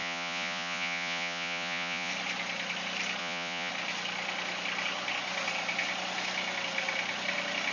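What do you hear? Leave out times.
Compact utility tractor engine running steadily at low speed as the tractor creeps forward.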